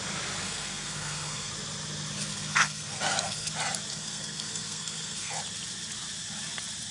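A few short, sharp bark-like animal calls come from about three seconds in, the first one loudest. A steady low hum runs underneath.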